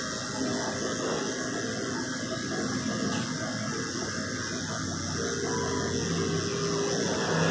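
Electric dog clipper running steadily as it shaves down a cocker spaniel's shoulder coat, an even mechanical buzz and hiss.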